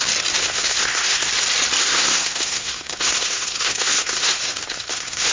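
Plastic packaging crinkling and rustling under the hands, with many small crackles: a grey poly mailer bag is pulled open, then a clear plastic bag is handled.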